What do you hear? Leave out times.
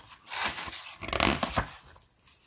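A page of a picture book being turned.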